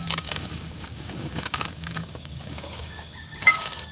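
Scattered sharp clinks and knocks of cooking utensils and pots, a few strikes with the loudest about three and a half seconds in, followed by a short ring.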